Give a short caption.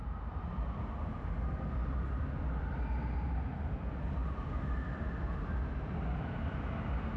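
Loud, steady rumbling din of an indoor amusement arcade hall, the mixed noise of many running game machines in a large room.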